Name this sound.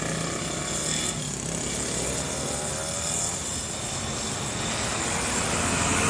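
train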